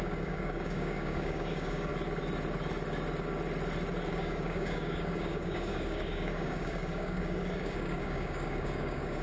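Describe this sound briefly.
Touring motorcycle's engine running steadily at cruising speed.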